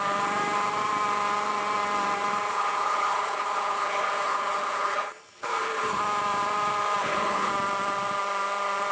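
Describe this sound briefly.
Cordless drill with a 1/8-inch concrete bit running steadily as it bores through a wooden tack strip into a concrete floor.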